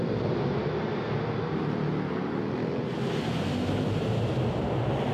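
Small pit bike and minibike engines running hard around a track, rising and falling in pitch with the throttle. The sound changes abruptly a little over halfway through.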